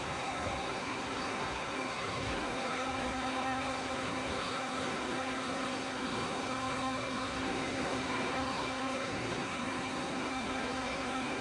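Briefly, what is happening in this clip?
Several robot vacuums running at once: a steady whir with a number of held whining motor tones layered over one another.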